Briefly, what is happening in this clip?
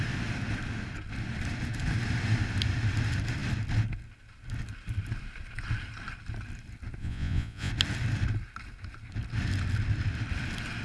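Wind buffeting the microphone.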